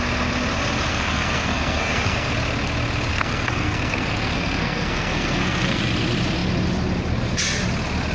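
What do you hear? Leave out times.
Coach buses running and passing in steady road traffic, a low engine rumble throughout.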